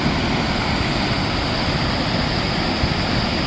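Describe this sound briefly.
Steady rush of a muddy mountain river in flood, running very fast and high.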